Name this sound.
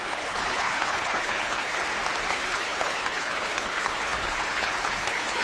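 applause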